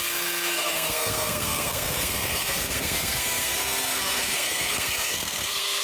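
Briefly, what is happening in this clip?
Angle grinder with a cutoff wheel whining steadily at free speed.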